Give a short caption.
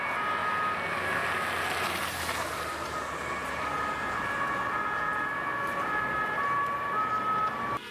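French two-tone police siren alternating steadily between two notes, about a fourth apart, on passing unmarked police cars.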